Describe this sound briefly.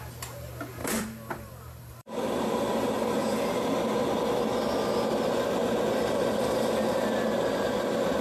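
Zaigle Rolling Cooks electric roaster running with a steady, even hum from its fan as it cooks.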